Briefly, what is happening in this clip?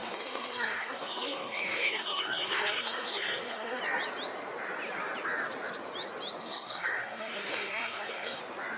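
A chorus of many wild birds calling at once: dense, overlapping short chirps and calls with no pause, over a steady background hiss.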